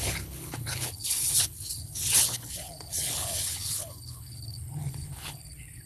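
Rustling and brushing noises in several short bursts as a pole fishing rod and line are handled and the angler shifts on a grassy bank. Faint short bird calls repeat in the background from about halfway through.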